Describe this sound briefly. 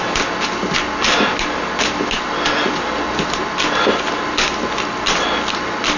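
Fingertips dabbing and patting wet paint on a canvas.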